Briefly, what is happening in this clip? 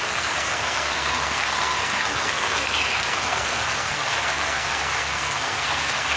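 Shallow river running steadily over and around rocks, an even rushing of water.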